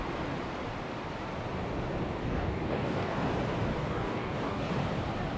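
Ocean surf breaking and washing in over shallow sand around beach boulders, a steady wash that swells louder towards the middle.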